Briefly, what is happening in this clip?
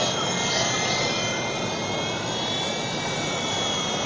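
WLToys V915 RC helicopter with an Esky 370 motor in flight: a high motor-and-gear whine over rotor noise.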